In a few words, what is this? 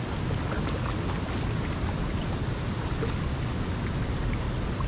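ambient noise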